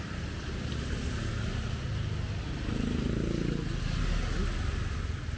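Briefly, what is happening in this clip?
Light rain hissing on a wet street, with motorcycles riding past on the wet road; the traffic grows louder.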